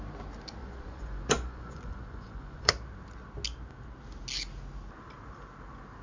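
A DDR3 memory module being pressed into a motherboard DIMM slot: two sharp plastic clicks about a second and a half apart as the slot's latches lock the module into place, then a fainter tick and a brief soft rustle.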